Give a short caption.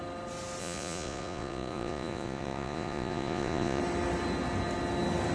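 Silo-panel roll forming machine running: a steady machine hum with several steady whining tones, slowly growing louder.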